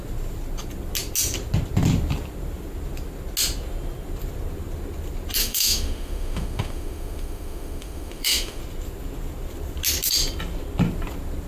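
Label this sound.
hand shears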